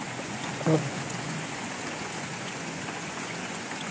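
Steady patter of rain falling on water and vegetation, with a brief voice sound about a second in.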